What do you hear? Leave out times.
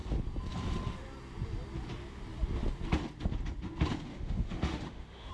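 Compact track loader's diesel engine running under load as it shoves a heavy waterlogged wooden dock section across pavement.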